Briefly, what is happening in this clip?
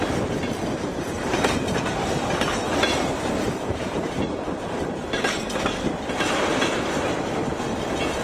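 Freight cars, mostly tank cars, rolling past at speed: steel wheels rumble steadily on the rails, with repeated clacks as wheel sets cross the rail joints.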